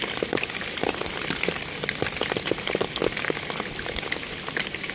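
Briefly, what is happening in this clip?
Steady rain, many irregular drops striking a surface over a continuous hiss.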